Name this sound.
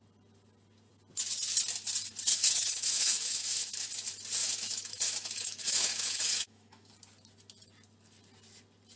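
aluminium foil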